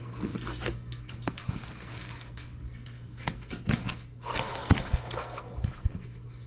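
Knife slitting the packing tape on a cardboard shipping box, then the cardboard flaps pulled open, a run of scrapes, clicks and rustles with the busiest stretch about four and a half seconds in. A steady low hum runs underneath.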